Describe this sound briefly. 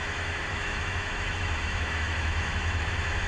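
Compact track loader's diesel engine running steadily under load while its hydraulic drive head turns a helical steel pile into the ground.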